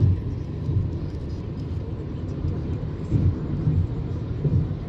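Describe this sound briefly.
Steady low road and engine rumble inside a car's cabin while driving on a freeway, with a few louder bumps from the road surface.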